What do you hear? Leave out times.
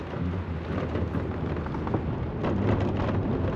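Wind buffeting the microphone while riding a moped: a steady rumbling rush with scattered sharp knocks.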